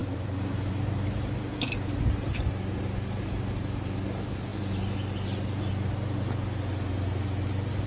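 A steady low mechanical hum, with a few brief clicks just under two seconds in and a couple of dull knocks soon after.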